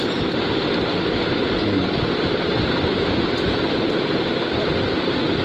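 Steady rushing noise of an air-moving appliance such as a room fan running, with a faint low hum underneath.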